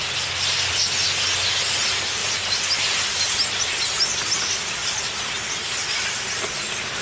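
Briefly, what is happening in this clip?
A large flock of common starlings chattering together at a roost, a dense, steady hiss of many overlapping calls.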